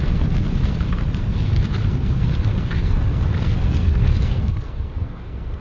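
A loud, steady low rumble with no voices, dropping away about four and a half seconds in.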